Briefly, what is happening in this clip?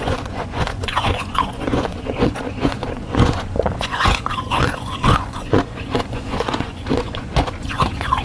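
Freezer frost being bitten and chewed: many quick, crisp crunches with crackling between them.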